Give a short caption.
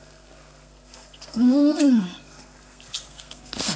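A woman hums a rising-and-falling "mmm" of enjoyment as she tastes grilled mackerel.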